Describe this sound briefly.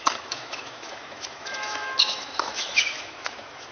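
Tennis point being played on a hard court: a scattered series of short knocks from racket strikes and ball bounces, with faint distant voices in between.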